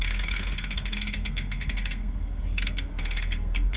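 Freehub body of a Mavic Deetraks rear hub turned by hand, its pawls clicking rapidly: a run of about two seconds, a brief pause, then clicking again. The freehub body is gouged and worn, with play that the owner suspects comes from busted bearings.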